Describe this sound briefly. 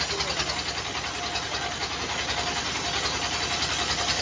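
Single-cylinder diesel engine running steadily with a fast even knock, driving a bandsaw sawmill as a log is fed through the blade; a steady hiss and a constant tone ride over the engine.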